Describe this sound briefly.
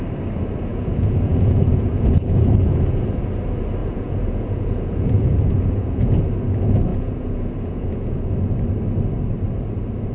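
Inside the cabin of a 2003 BMW M5 (E39) under way: its 4.9-litre V8 and the road noise make a continuous low drone.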